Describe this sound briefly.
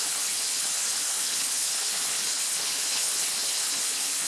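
Atlas Copco GA 315 VSD FF oil-injected rotary screw air compressor running at about 2200 rpm: a steady, loud hiss of rushing air with a faint hum underneath.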